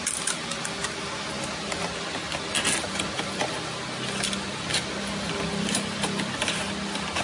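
Plastic laptop palmrest being set onto the chassis and pressed down, its edges and clips snapping into place with scattered clicks and taps, over a steady low hum.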